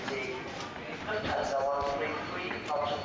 The walk from check-in to over-sized luggage check-in, up onto the balcony above the main arrival hall and back through a small cafe into the line for security screening.
Leinfelden-Echterdingen, Germany, 20 May, ~11:00